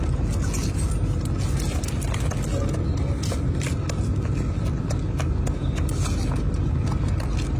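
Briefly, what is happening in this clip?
Small dry clicks and crackles, scattered irregularly, from a golden snub-nosed monkey peeling a boiled egg's shell with its fingers and eating, over a steady low rumble.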